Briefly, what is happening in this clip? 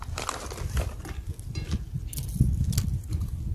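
MRE crackers being broken and chewed.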